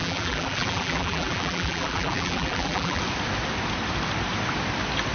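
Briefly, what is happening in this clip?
Steady sizzling hiss of cow heart and potato slices cooking on a hot stone slab over a wood fire, with a few faint clicks.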